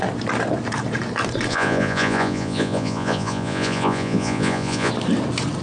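Dog biting and chewing a whole raw white fish: a run of wet crunches and clicks, the loudest a little under two seconds in, coming more sparsely in the second half.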